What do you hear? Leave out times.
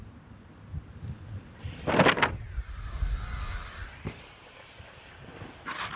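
Mountain bike tyres rolling fast on tarmac.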